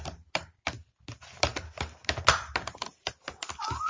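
Rapid, irregular clicks and crackles of a clear plastic blister pack being handled and cut open with scissors.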